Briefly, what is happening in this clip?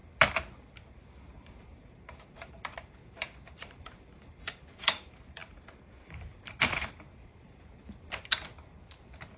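Metal telescopic pole segments being fitted together by hand.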